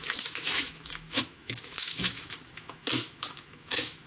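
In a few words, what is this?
slime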